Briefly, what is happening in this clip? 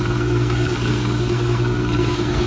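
A steady low mechanical hum with a few held low tones, even and unchanging throughout.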